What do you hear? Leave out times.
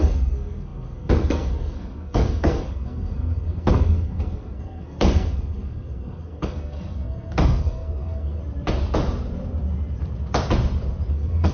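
Boxing-glove punches landing in a gym.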